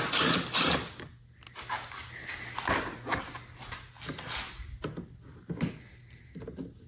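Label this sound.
impact driver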